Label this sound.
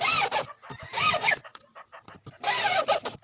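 electric drill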